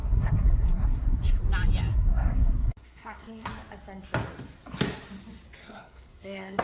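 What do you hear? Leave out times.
Heavy low rumble of a car cabin on the move.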